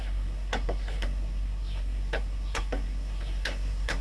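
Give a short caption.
Irregular light metallic clicks and taps of a spanner on the clamp bolt and fork tube as a motorcycle's front shock absorber is fitted and tightened.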